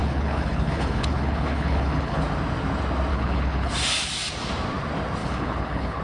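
Diesel-electric freight locomotives passing close by, with a heavy, steady engine rumble. About two-thirds of the way through comes a brief loud hiss, after which the rumble gives way to a lighter train noise that begins to fade.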